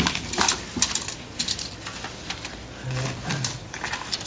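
Scattered light clicks and taps of small objects being handled and set down on a table, with no steady rhythm.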